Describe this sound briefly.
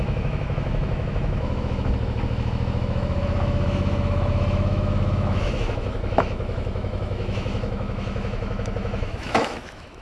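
Motorcycle engine running steadily under way, its pitch shifting a little with speed.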